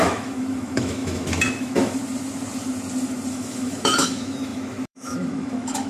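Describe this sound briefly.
A utensil stirring shredded cabbage in a metal pot, with scattered clicks and knocks against the pot over sizzling.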